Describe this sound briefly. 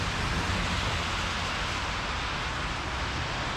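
Freeway traffic on rain-soaked lanes: a steady hiss of tyres on wet road.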